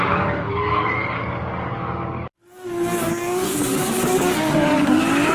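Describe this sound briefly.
Drift cars sliding through a corner in tandem: engines revving up and down over continuous tyre squeal.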